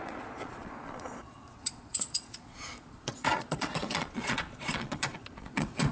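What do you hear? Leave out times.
Socket ratchet wrench clicking in quick runs as the seat belt's 19 mm anchor bolt is tightened.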